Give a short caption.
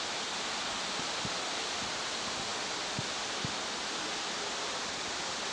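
Steady, even rushing hiss like running water or moving air, with a few faint ticks scattered through it.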